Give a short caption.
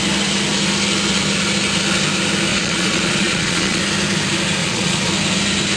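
Candy GO4 1274 LH washing machine draining, its drain pump humming steadily.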